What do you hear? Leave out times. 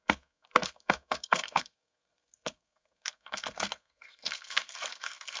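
Plastic spatula stirring fluffy slime mixture in a plastic tub.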